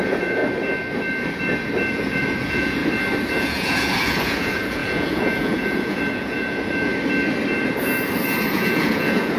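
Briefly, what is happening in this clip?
Loaded freight cars of a passing freight train (gondolas, hoppers and tank cars) rolling by at close range.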